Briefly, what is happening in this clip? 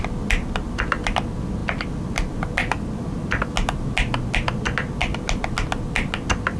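Slow typing on a GMMK Pro mechanical keyboard fitted with lubed linear switches.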